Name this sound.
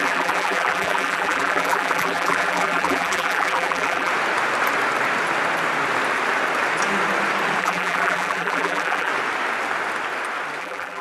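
applause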